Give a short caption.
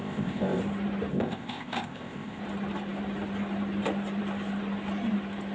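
Steady low machine hum with an even hiss behind it, broken by a few faint ticks.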